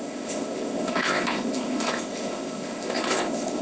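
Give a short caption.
Spoons clinking against plates and small bowls while filling panipuri with pani.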